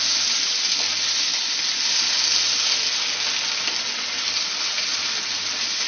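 Small puti fish sizzling steadily as they shallow-fry in hot, foaming mustard oil.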